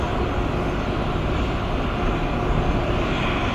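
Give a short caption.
Jet aircraft engine noise.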